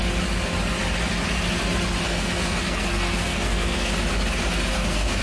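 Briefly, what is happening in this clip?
Sport boat's engine running loudly with a deep, steady low drone while the boat pulls away.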